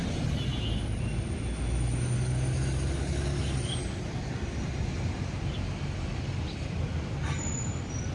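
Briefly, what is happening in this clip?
Low rumble of road traffic and an idling bus engine close by, swelling and easing.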